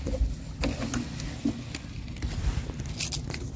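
Handling noise from a backpack leaf blower being turned over by hand: a few light clicks and knocks from its plastic frame, with some faint rustling.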